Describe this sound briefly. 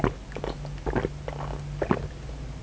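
Close-miked drinking of sujeonggwa (Korean cinnamon punch) from a plastic cup.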